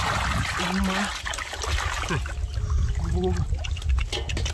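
Muddy shallow water splashing and sloshing as hands grope through it and lift out a fish, loudest just at the start, with short vocal sounds in between.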